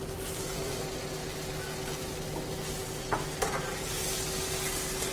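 Tofu sizzling as it fries in a stainless steel pan, with two light clicks of a metal spatula against the pan a little past halfway.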